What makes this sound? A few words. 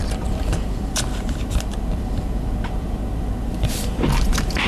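trading cards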